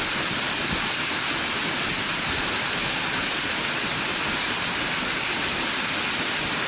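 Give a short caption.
Steady rush of the Burgbach waterfall, a tall cascade falling onto rocks, heard as an even hiss, with three faint clicks.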